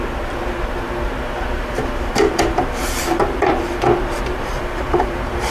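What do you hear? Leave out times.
Rear fan-grille bezel of a Ugreen DXP4800 Plus NAS being handled and fitted back onto the case: rubbing of the panel against the housing.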